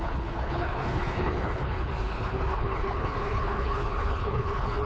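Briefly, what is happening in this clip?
Engwe EP-2 Pro e-bike's 750 W electric motor whining as the bike accelerates toward top speed, the whine climbing slowly in pitch, under heavy wind buffeting on the microphone and fat-tyre road noise.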